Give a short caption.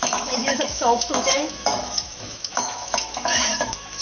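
Curry leaves, green chillies and mustard seeds sizzling in hot oil in a steel kadai, frying for a tadka tempering. A slotted metal spoon stirs them, scraping and clicking against the pan.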